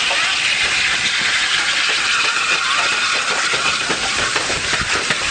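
BR Standard Class 8 Pacific steam locomotive 71000 Duke of Gloucester passing close by: loud hissing steam over the clatter of its wheels on the rails, with the clatter getting busier from about halfway through as the tender rolls past.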